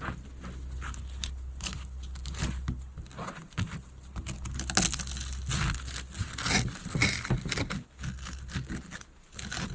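Knife spreading jam on a slice of toast, scraping across the crust in a run of short, irregular scratchy strokes.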